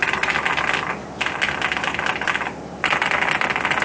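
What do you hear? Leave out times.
Typing on a Jelly Epoch custom mechanical keyboard with a polycarbonate plate, lubed Gateron Ink Black v2 linear switches and PBT keycaps.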